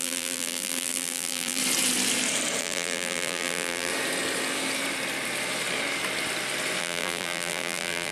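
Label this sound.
frying pan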